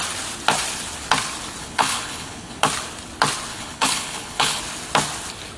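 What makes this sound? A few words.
knife chopping wood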